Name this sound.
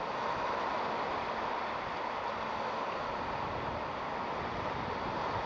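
sea waves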